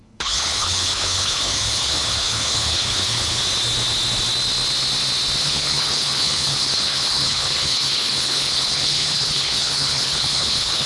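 Small camera quadcopter drone's electric motors and propellers spinning up abruptly about half a second in and then running loud and steady as it lifts off and flies, heard through the drone's own onboard camera microphone, with a steady high whine over the propeller noise.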